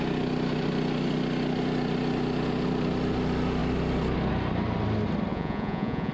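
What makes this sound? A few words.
engine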